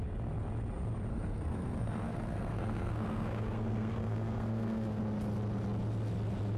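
High-horsepower catamaran powerboat engines running hard at high speed, heard from aboard, with a rushing wind-and-water noise. The deep, steady drone rises a little in pitch about three seconds in and eases back near the end.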